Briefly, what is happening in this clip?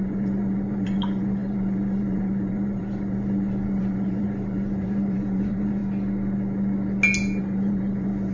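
A steady low hum.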